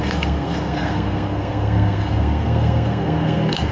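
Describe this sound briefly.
Origami paper being creased and folded by hand: soft paper rustle with a handful of sharp, crisp ticks as folds are pressed, over a steady low hum.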